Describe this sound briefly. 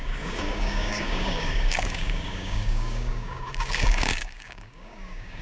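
Stand-up jet ski's engine running at race pace, its pitch rising and falling with the throttle, under heavy wind on the onboard microphone and the hull slapping through chop.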